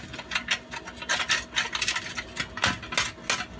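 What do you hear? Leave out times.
Hammer blows on an old steel exhaust clamp.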